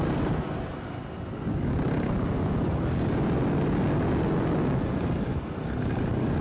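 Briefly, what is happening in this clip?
Harsh noise (gorenoise).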